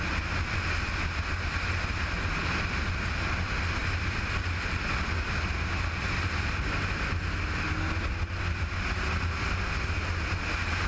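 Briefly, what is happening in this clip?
Motorcycle running at steady road speed, heard from on board: a constant engine drone mixed with wind and road noise.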